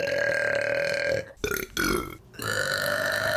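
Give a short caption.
Women belching one after another, a dozen or more loud burps cut back to back.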